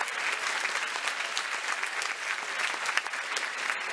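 A large audience applauding steadily: many hands clapping together in a big hall, welcoming a speaker onto the stage.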